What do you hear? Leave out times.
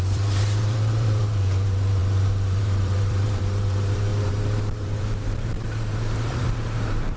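A car engine and rushing wind heard from inside an open-top car while driving.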